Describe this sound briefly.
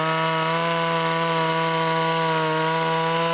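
Small vintage top-handle two-stroke chainsaw revving up and running at full throttle while cutting through a log.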